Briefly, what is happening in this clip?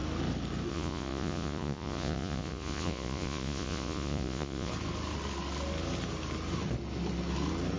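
Brush cutter engine running hard, its pitch wavering up and down as the chainsaw-chain cutting head slashes through grass and leafy weeds, with a few sharp knocks.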